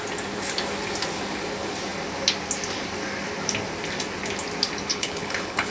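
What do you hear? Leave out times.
Batter-coated eggplant (brinjal) pakoras deep-frying in hot oil in a wok: a steady sizzle with scattered crackles and pops.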